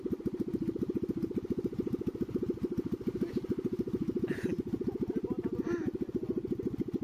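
A motorcycle engine running steadily in a rapid, even putter.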